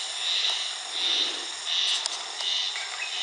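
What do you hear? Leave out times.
Steady high-pitched insect chorus.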